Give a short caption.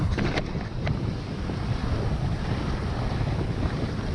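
Mountain bike descending a rough downhill trail, heard from a GoPro mounted on the rider. Wind rushes over the microphone, the tyres rumble over rock, and the bike rattles with frequent sharp knocks; a louder knock comes near the three-quarter mark.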